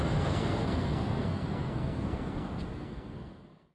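Heavy ocean surf breaking and washing over boulders at the foot of a seawall, with wind buffeting the microphone. The sound fades out near the end.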